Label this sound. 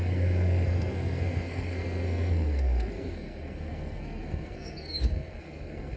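skid steer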